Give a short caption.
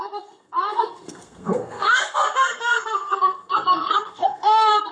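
A baby laughing hard in quick, repeated bursts of giggles.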